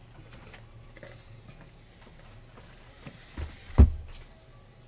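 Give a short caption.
Boxes of trading cards being handled and set down on a table.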